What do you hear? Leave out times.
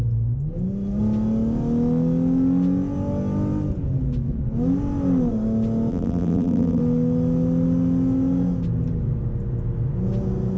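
Nissan 350Z's VQ35 V6 with aftermarket ceramic headers, test pipes, Y-pipe and single-exit exhaust, heard loud from inside the cabin as the car accelerates.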